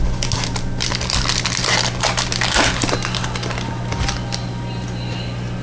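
Wrapper of a trading card pack crinkling and tearing as gloved hands rip it open: a run of crackles lasting about three seconds, loudest near the middle, then dying away.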